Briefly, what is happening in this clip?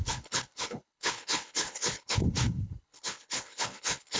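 White cabbage being shredded on a stainless steel box grater.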